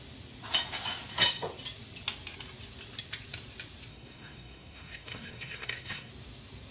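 A metal spoon clicking and scraping against a nonstick skillet as mayonnaise is spooned into sautéing vegetables. The clicks come in scattered clusters over a faint sizzle from the pan.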